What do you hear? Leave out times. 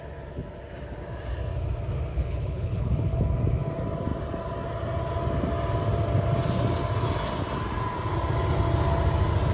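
Diesel freight train passing close by.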